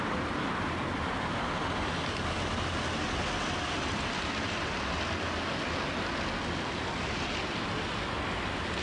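Steady street traffic noise with wind hiss. The hiss grows louder about eight and a half seconds in.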